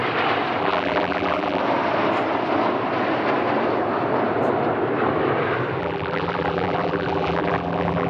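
Several BAE Hawk T1 jet trainers flying a low display pass, their jet engines making a loud, steady rushing noise.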